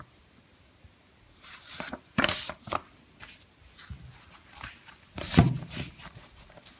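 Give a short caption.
Paper booklets and sheets rustling and sliding as they are handled with cotton-gloved hands, in short irregular bursts.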